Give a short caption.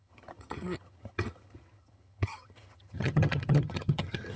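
Clear plastic clamshell food box being handled.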